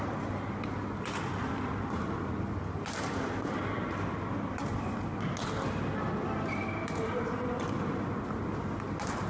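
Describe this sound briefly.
Badminton rackets striking a shuttlecock in a rally.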